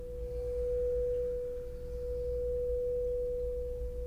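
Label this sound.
singing bowl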